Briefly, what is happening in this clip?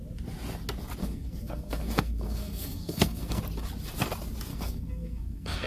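Cardboard toy box with a clear plastic window being handled and turned over: a string of sharp plastic clicks and cardboard scrapes.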